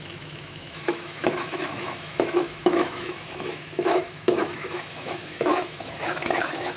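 Steel spoon stirring and scraping through onion-tomato masala frying in oil in an aluminium pot, with a steady sizzle. The sizzle picks up about a second in, and from there the spoon scrapes the pot roughly twice a second.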